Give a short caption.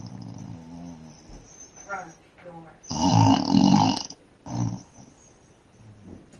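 A sleeping person snoring.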